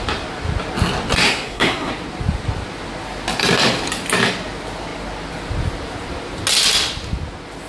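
Plastic parts of a small handheld keyboard being handled: the case and membrane circuit sheet click and clack against each other and the tabletop several times, with a longer, louder rustle about six and a half seconds in.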